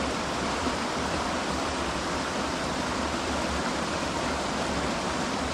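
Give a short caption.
Mountain stream water rushing steadily, an even unbroken sound of flowing water.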